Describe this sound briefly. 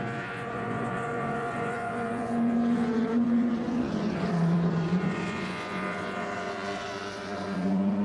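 Several Le Mans prototype race cars passing in succession, their engine notes overlapping and sliding up and down in pitch as each one goes by.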